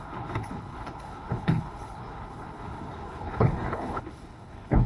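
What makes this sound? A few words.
car door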